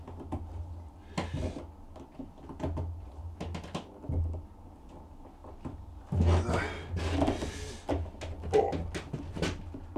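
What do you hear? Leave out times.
Shop-made wooden clamps with threaded steel rods being cranked tight on a glued-up board: irregular knocks, clicks and scraping of wood and metal.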